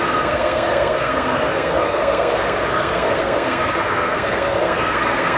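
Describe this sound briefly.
Handheld hair dryer blowing steadily through natural hair.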